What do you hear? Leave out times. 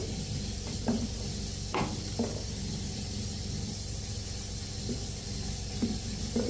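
Plastic bottles and tubs of toiletries being picked up and set down on a bathroom counter.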